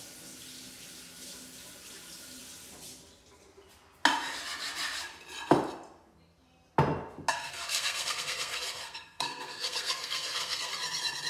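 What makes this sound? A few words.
pot scrubbing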